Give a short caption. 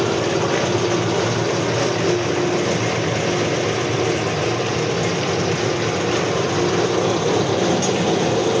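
Small engine of concrete-pouring equipment running steadily.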